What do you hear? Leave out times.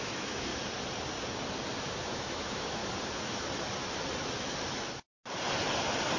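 Rain-swollen creek rushing over rock cascades and rapids: a steady wash of white water.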